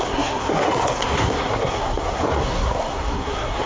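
Surly Moonlander fat bike ridden through tall dry grass: a steady rush of tyres and stalks brushing the bike, with wind noise on the microphone. A couple of sharp knocks about a second in and again about two and a half seconds in.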